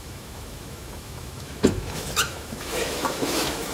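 Elevator door being opened: a sharp latch click about two seconds in, then another click and a few lighter knocks and rattles as the door swings.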